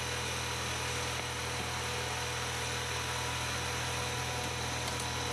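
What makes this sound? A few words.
tractor engine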